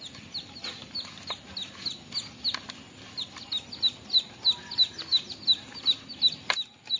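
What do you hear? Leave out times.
Chickens calling.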